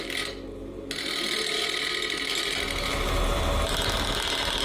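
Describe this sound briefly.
Robust wood lathe spinning a cube-shaped blank of burl wood and blue resin while a gouge cuts it, a rapid rattling of an interrupted cut as the tool meets the passing corners.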